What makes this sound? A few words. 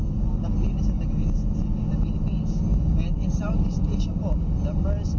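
car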